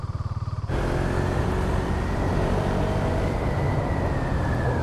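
KTM Duke 390's single-cylinder engine running as the motorcycle rides along, with wind rushing over the microphone. About a second in, the pulsing engine note gives way to a steadier, denser sound with more wind.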